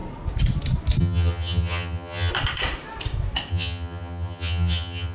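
Chopsticks clicking against ceramic bowls and plates while noodles are being eaten, with a bright ringing clink about two and a half seconds in.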